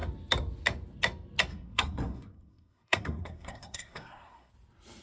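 Sharp metal knocks, seven evenly spaced blows about three a second, like a hammer working loose a seized part during a brake strip-down. A short gap follows, then a quick run of lighter metallic clicks.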